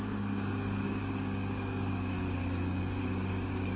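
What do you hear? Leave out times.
Caterpillar D6R XL bulldozer's diesel engine running hard.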